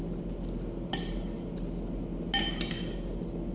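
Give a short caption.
Metal fork and spoon clinking and scraping against a ceramic plate while eating: a handful of sharp clinks.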